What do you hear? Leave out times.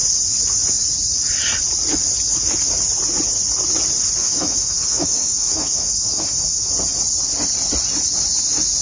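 Steady, high-pitched insect chorus buzzing without a break, with faint scattered ticks underneath.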